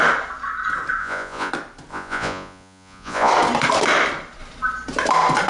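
Plastic sport-stacking cups clattering in rapid bursts of clicks as a 3-6-3 stack is upstacked and downstacked at speed on a stacking mat, with short pauses between bursts.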